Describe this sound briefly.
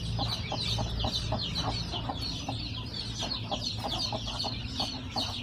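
Newly hatched chicks peeping continuously, many rapid high-pitched cheeps overlapping.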